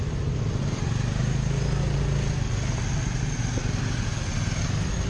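Honda scooter's small single-cylinder engine running steadily while riding, with wind and road noise over it.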